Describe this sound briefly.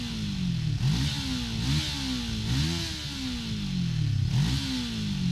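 Macbor Montana XR5 500's parallel-twin engine on its stock exhaust, revved while standing still: about six quick throttle blips, each rising sharply and dropping back toward idle.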